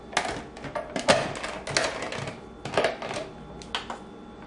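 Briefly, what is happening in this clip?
Ninja countertop blender motor running steadily at full speed, grinding cooked beef liver and fat into a thick paste.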